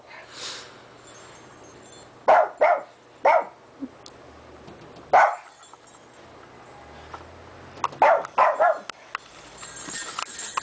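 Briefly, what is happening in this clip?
Small dogs, a Japanese Chin and a Chin–Shih Tzu cross, barking and yipping in short, irregular bursts while play-fighting, some barks falling in pitch.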